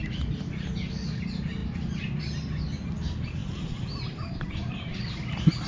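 Small birds chirping and twittering, many short calls scattered throughout, over a steady low background noise.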